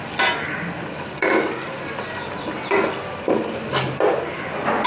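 A metal spoon stirring onions and spices frying in oil in a large metal pot, scraping and knocking against the pot several times at irregular intervals, over a faint sizzle.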